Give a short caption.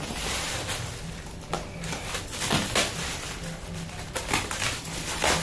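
Utility knife slicing through packing tape and cardboard on a parcel, in scattered scrapes and sharp clicks, with rustling of the plastic wrapping around the box.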